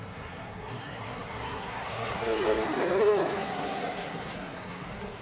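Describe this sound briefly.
Electric-powered Legend Hobby 86-inch A-1 Skyraider RC warbird passing low and fast.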